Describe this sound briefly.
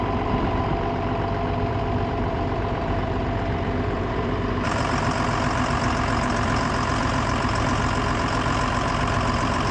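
A John Deere loader tractor's diesel engine running steadily, heard from the operator's seat.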